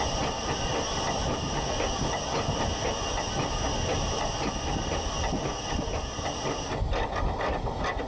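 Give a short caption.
SECR H class steam locomotive No. 263 running.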